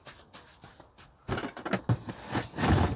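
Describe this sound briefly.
Cooking gear being handled at a blue plastic storage drum.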